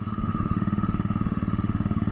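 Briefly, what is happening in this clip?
Motorcycle engine running under way on a climbing mountain road.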